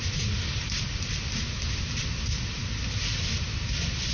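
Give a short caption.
Charcoal stick scratching and rubbing across drawing paper in quick, irregular strokes, faint, over a low steady hum.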